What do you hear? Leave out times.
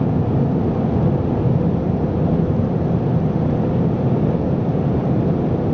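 Steady low rumble of road and wind noise inside a car's cabin while cruising on a highway.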